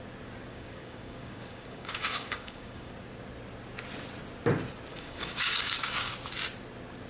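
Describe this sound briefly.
Pinches of coloured salt sprinkled by hand over the top of soap in the mold.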